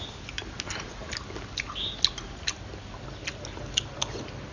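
A person chewing soft jelly dipped in milk, with scattered small clicks.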